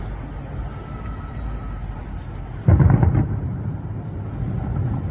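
Distant fireworks shells bursting: a sudden cluster of deep booms about two and a half seconds in, the loudest sound here, over a continuous low rumble.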